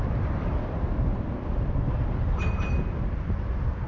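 Steady low rumble of a moving vehicle, with a short high-pitched ring about two and a half seconds in.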